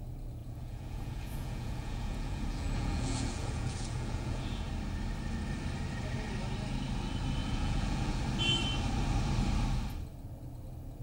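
Steady rumble of road traffic and street noise picked up by an outdoor reporter's open microphone over a live link. It cuts off suddenly about ten seconds in.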